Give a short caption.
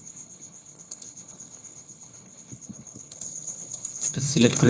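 A few sharp computer mouse and keyboard clicks over a faint, steady, high-pitched pulsing whine.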